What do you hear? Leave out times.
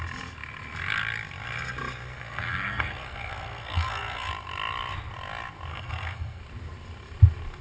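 Suzuki RM85 two-stroke dirt bike engine, running at low revs with two sharp knocks in the first part.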